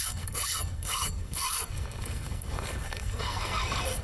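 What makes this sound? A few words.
fishing reel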